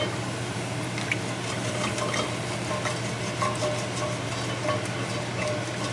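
Wooden spatula scraping the sides and bottom of an enamelled cast-iron pot and stirring a red-wine pan sauce that sizzles steadily on the heat: deglazing, working the browned bits off the pan.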